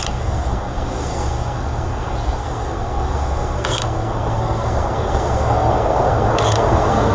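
Three single camera shutter clicks from a Sony A7R II mirrorless camera, a few seconds apart, as frames are taken. Faint high bird chirps between the clicks.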